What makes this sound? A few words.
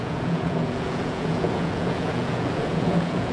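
surf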